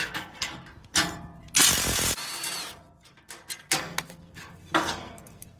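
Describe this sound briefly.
Cordless driver with a 10 mm socket on a long extension spinning bolts out of a steel skid-plate cover, in several short rattling bursts.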